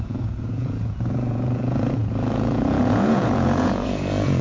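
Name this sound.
motorcycle engine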